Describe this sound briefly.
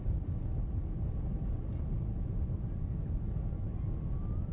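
Boeing 777 twin jet engines heard from inside the cabin, spooling up for takeoff: a loud, steady deep rumble.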